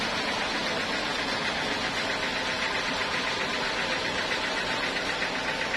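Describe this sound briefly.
Sawmill band-saw machinery running steadily: a loud, continuous mechanical drone with a fast, even pulsing.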